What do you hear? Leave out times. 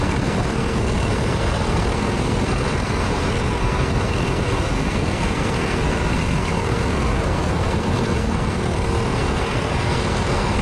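Racing kart engine running at speed, heard from an onboard camera with heavy wind rumble over the microphone. The engine note holds fairly steady, rising and falling slightly with the throttle through the corners.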